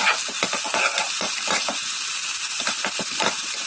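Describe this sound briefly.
Onion, tomato and ginger-paste masala sizzling in oil in a steel pot while a steel spoon stirs it, with irregular scraping taps of the spoon against the pot. The masala is being fried down until the ginger paste is cooked.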